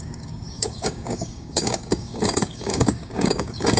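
Light metallic clicks and rattles of small hardware as a thin nylon-insert lock nut is threaded by hand onto the pivot bolt of a steel windshield brace hinge. The clicks are irregular, sparse at first and coming more often from about one and a half seconds in.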